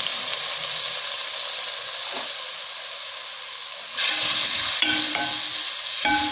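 Freshly chopped onion sizzling in hot oil in a clay tagine pot. About four seconds in the sizzle grows louder as a wooden spoon starts stirring the onion, scraping against the pot.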